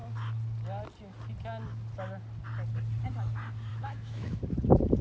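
A Boxer dog whining in short, wavering pitched calls over a steady low hum, then a cluster of sharp, louder bark-like outbursts about four and a half seconds in.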